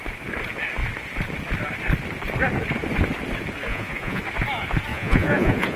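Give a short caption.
Running footsteps on dirt ground close to the microphone, with indistinct voices in the background.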